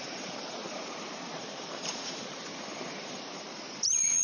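A plastic Acme 210.5 gundog whistle blown as one steady high-pitched blast about a second long near the end, the kind of single long blast used as a stop whistle. Before it there is a steady rush of background noise.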